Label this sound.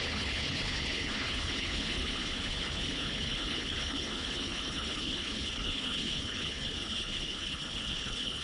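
frogs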